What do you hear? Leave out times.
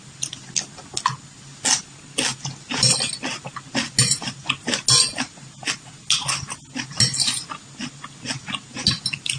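A person chewing mouthfuls of spicy instant noodles and crunchy vegetables, with many short, irregular wet clicks and crunches.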